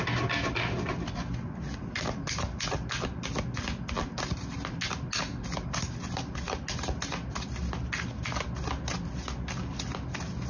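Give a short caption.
A large tarot card deck being shuffled by hand.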